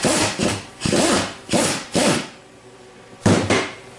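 Ratchet wrench with a thin-walled 3/8-inch 12-point socket turning out the center-section bolt of a Turbo-Hydramatic 400 transmission case, ratcheting in several short bursts, with a last one about three and a half seconds in.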